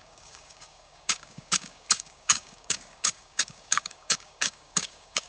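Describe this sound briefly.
A short-handled digging hoe chopping into stony soil.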